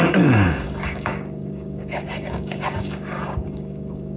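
A short vocal sound falling in pitch near the start, then a sharp click and faint scraping as a kitchen knife saws through a stack of raw bacon on a wooden cutting board, cutting it poorly. A steady low hum runs underneath.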